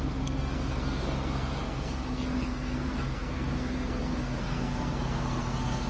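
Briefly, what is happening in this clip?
Steady low mechanical hum under a constant background noise, with no clear hoofbeats or speech.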